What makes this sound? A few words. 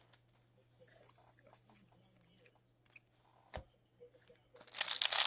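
card pack wrapper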